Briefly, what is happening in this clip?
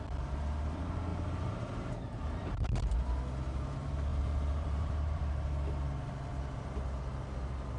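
Tractor diesel engine running, heard from inside the cab while the front loader works, its low rumble rising and falling with load.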